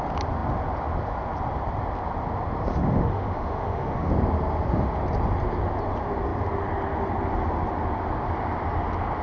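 Steady rumble of road traffic from nearby roads and lots, with a couple of slightly louder swells about two and a half and four and a half seconds in as vehicles pass.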